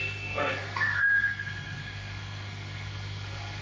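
Steady low electrical hum from idle guitar and bass amplifiers. Early on there is a brief bit of voice, then about a second in a single high tone rings out and fades away over about a second; a short sharp noise comes near the end.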